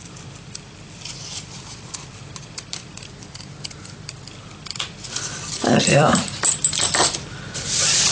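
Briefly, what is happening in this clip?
Craft scissors snipping around a stamped cardstock flower in many small, quick cuts.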